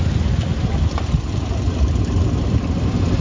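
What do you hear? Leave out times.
Old International pickup truck with a tall vertical exhaust stack pulling slowly past, its deep low engine rumble growing louder as it passes.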